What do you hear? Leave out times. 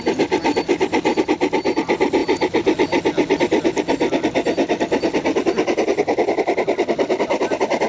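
G-gauge model steam locomotives running, with a rapid, even chuffing beat.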